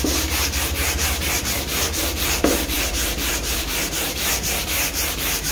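Hand sanding block with 400-grit wet sandpaper scrubbing back and forth over the wet, freshly painted sheet metal of a Ford F-250 cab, in quick even strokes about four a second. The paint is being blocked smooth.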